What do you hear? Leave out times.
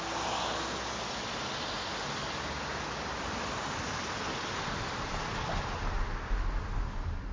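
Car being driven on a city road: a steady low rumble of engine and road noise.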